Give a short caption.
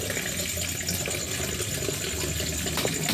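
Steady trickle and splash of water moving in a planted aquarium with a cascading waterfall feature, with a faint steady high whine throughout.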